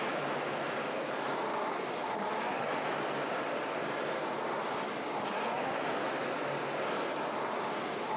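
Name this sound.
rowing machine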